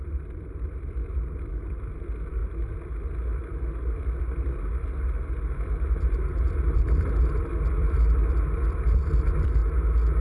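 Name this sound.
wind noise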